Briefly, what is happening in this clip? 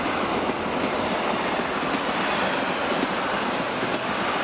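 Victorian Railways R class steam locomotive R707 passing.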